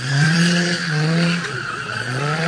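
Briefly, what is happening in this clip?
A drift car's engine revs up and falls back over and over as it slides through turns, with long, sustained tyre squeal from the rear tyres breaking loose.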